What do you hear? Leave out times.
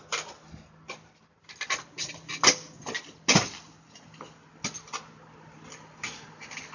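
Kick scooter clattering through tricks: a scattered series of sharp knocks and clicks as the deck and wheels hit the ground.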